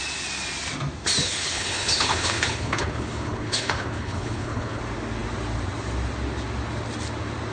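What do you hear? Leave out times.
Semi-automatic toilet-roll bagging machine running with a steady low hum.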